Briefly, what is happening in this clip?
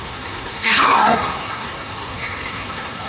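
Monkey screaming in rainforest ambience.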